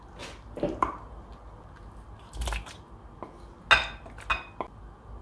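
Food being served into a ceramic bowl: a metal slotted serving spoon knocks and clinks against the bowl and pot, with soft wet scoops of creamy cabbage and potatoes. There are a handful of separate clinks, the sharpest about three and a half seconds in.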